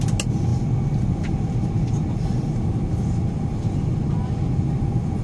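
Steady cabin noise inside an Airbus A350-900 airliner descending to land: a dense low rumble of engines and airflow with a faint steady hum over it. A couple of faint clicks come about half a second in.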